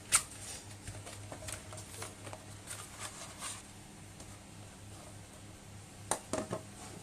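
Cardboard retail box handled and a plastic 2.5-inch hard drive enclosure slid out of it, with rustling and small clicks and one sharper click. Near the end, a few light knocks as the enclosure is set down on a wooden table.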